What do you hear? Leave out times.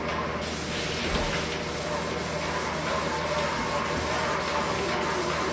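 Airless paint sprayer spraying pre-catalyzed lacquer: a steady hiss from the spray gun that breaks off briefly a few times, over a steady mechanical hum.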